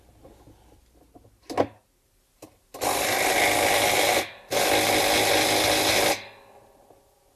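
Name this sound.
impact driver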